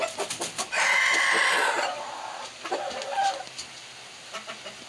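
Rooster calling: a few sharp taps, then a loud hoarse call about a second in that lasts about a second, and a shorter call about three seconds in.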